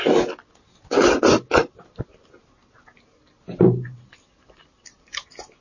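Close-miked eating sounds: biting into and chewing soft, sticky braised beef trotter tendon, with wet mouth noises in the first two seconds. A single loud thump comes about four seconds in, followed by faint sticky clicks.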